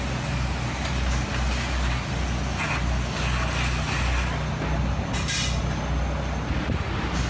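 Steady low mechanical hum, with a short, sharp hiss about five and a half seconds in and a single knock shortly before the end.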